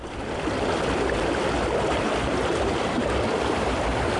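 Steady rush of a fast, shallow creek flowing over rocks.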